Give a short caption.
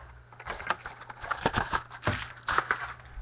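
Wrapping on a box of trading cards being crinkled and torn open, with irregular clicks and scrapes as cards and packaging are handled, over a steady low hum.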